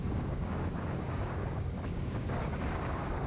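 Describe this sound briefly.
Motor of a small aluminum boat running steadily under way.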